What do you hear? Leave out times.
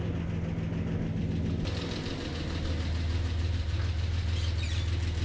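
Datsun 280Z's rebuilt L28 inline-six idling steadily at about 800 RPM during its break-in run.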